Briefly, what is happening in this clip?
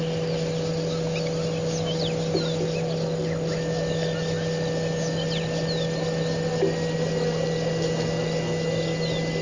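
Outdoor bush ambience: a steady high insect drone over a constant low hum.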